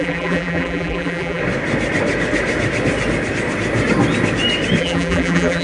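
Moving passenger train heard from inside a carriage: a steady rumble that does not let up. A short high whine rises and falls about four and a half seconds in.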